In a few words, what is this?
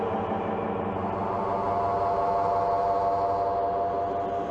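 ambient drone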